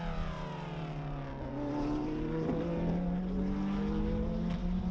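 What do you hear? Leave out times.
Race cars passing at speed one after another, chiefly the Corvette C8.R with its 5.5-litre flat-plane-crank V8. Each engine note falls in pitch as the car goes by, with sudden breaks at gear changes.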